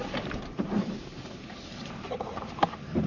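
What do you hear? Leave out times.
Volkswagen New Beetle heard from inside the cabin, rolling slowly over a dirt and gravel track with the engine running and tyres crackling on stones.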